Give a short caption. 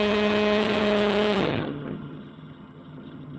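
Bixler 2 RC plane's brushless electric motor and pusher propeller, heard from on board.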